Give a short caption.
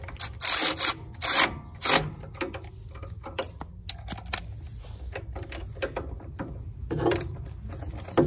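Ratchet wrench tightening bolts: several short bursts of rapid clicking on the back-strokes, with small metallic knocks between.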